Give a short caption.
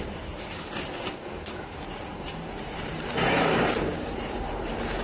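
A wide-tooth comb and fingers working through wet, product-coated curly hair to detangle it.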